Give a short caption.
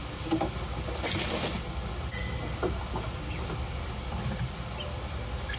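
Quail at night.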